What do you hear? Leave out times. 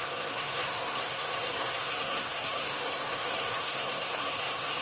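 Combine harvester's engine running steadily at constant speed: an unchanging drone with a constant hiss over it.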